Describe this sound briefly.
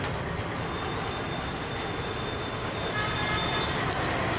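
Steady road traffic rumble, with a few light metallic clicks from hand tools working on a scooter engine.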